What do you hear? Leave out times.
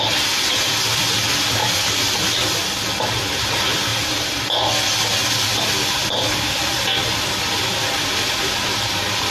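Long beans sizzling as they are stir-fried in a wok over a gas flame, with the spatula scraping and knocking against the wok now and then.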